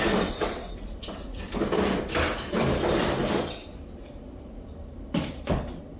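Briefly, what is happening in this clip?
Ornaments being rummaged through in a plastic storage tote.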